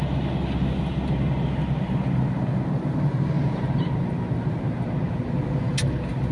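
Steady low rumble of a car's engine and tyres heard from inside the cabin while driving, with a single short click about six seconds in.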